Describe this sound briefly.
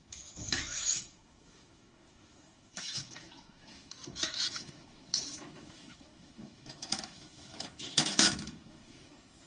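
Metal skewers and a knife scraping and clinking against a serving plate as grilled kebabs and tomatoes are pushed off the skewers: a series of short scrapes with quiet gaps.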